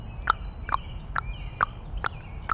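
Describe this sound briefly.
The tail of a horse's whinny, a quivering call.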